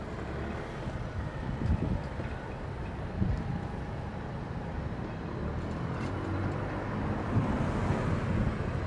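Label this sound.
tram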